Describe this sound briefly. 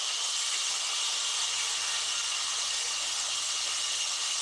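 Large sawmill band saw ripping a long timber block lengthwise: a loud, steady hiss of the blade cutting through the wood over the running machine.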